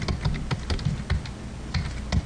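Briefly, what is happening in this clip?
Typing on a computer keyboard: rapid key clicks in uneven runs with short pauses.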